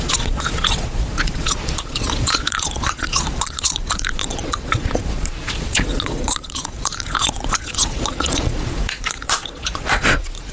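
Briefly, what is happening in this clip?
Chewing gum close to the microphone: a continuous run of irregular wet clicks and smacks.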